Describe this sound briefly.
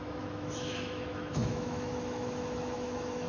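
Bystronic Xpert 150 hydraulic CNC press brake running a bend cycle.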